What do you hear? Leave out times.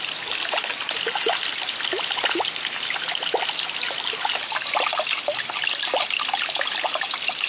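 Water trickling and splashing steadily from a small man-made waterfall into a shallow pond, with many small drips and splashes.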